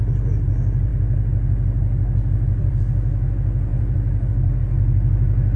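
Ford Mustang GT's 5.0-litre V8 idling steadily, an even low-pitched drone.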